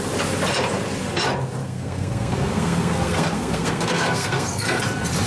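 Diesel engines of a wheel loader and a hydraulic excavator running steadily under load, with scattered clicks and scraping as the loader's bucket pushes through piled pumice and volcanic ash.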